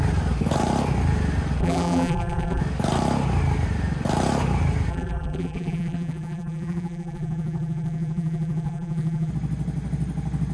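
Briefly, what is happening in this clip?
Honda Forza Z (MF08) scooter's single-cylinder engine running through an aftermarket muffler, idling with throttle blips.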